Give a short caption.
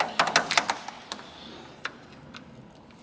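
Hands working at the edge of an ultralight's riveted aluminium panel and its red cover.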